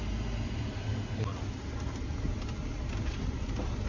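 Steady low rumble of a Jeep Wrangler's engine and tyres, heard from inside the cabin as it climbs a steep, rough gravel track in four-wheel drive.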